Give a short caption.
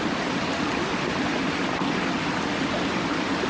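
Shallow stream running over stones: a steady rush of water, with a faint tick or two.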